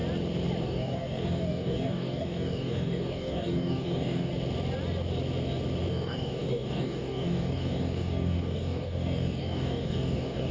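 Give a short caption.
Small jump plane's engine and propeller droning steadily at constant power, loud inside the cabin, with faint voices under it.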